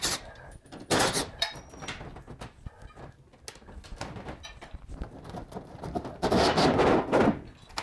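Demolition work on a ceiling light box: a run of knocks and thunks as it is pried and pulled loose. Two louder rough bursts stand out, one about one and a half seconds in and a longer one of about a second about six and a half seconds in.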